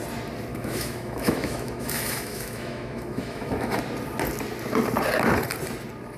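Clear plastic shrink-wrap crinkling and rustling as it is pulled off a cardboard box, with a cluster of louder crackles about four to five seconds in.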